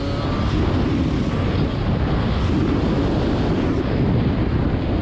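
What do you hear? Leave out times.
Motorcycle engines running and revving under heavy wind rush on the microphone.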